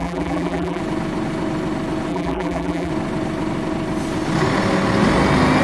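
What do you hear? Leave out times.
Nissan Diesel Space Runner city bus's diesel engine, heard from inside the cabin. It runs steadily at idle.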